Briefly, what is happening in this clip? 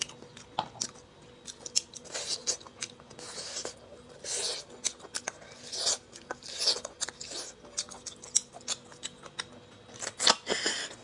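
Close-up eating sounds of a person sucking and chewing bone marrow from short bone sections: wet smacks, slurps and clicks at uneven intervals, some loud.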